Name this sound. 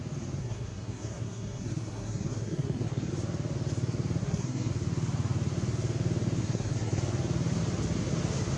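engine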